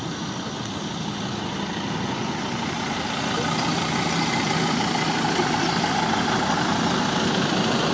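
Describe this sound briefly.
Motor traffic on a road.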